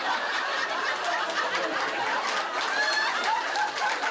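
Live audience laughing after a punchline, with scattered clapping running through the laughter.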